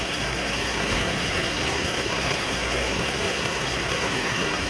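Gang drill boring dowel-bar holes into the cut edge of a concrete pavement slab: a steady, dense drilling noise that does not let up.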